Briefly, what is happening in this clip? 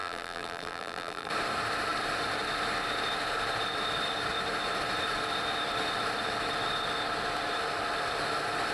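Motorcycle engine and exhaust running at a steady cruising speed, heard from the rider's seat.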